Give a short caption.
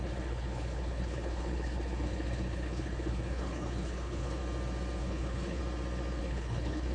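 Diesel engines of construction machines running. First a JCB backhoe loader works with clanks and knocks as its bucket moves through debris.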